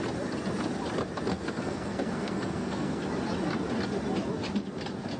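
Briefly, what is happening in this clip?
15-inch gauge railway coach rolling along the track: a steady running noise with many sharp clicks from the wheels passing over rail joints and pointwork.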